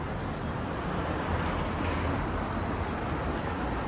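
Steady city street traffic: road vehicles running past with a continuous low rumble.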